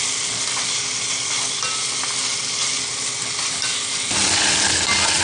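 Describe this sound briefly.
Cooked meat frying in a pan, a steady sizzle with scattered light clicks as it is stirred.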